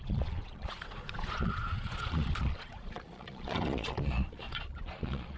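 Knocks and handling noises on a plastic pedal kayak, with water sloshing against the hull and wind on the microphone; a louder cluster of knocks comes about three and a half seconds in.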